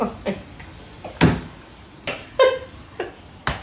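Two women laughing hard in short, high-pitched squeals and breathless gasps, broken by two sharp smacks about one and a half seconds in and near the end.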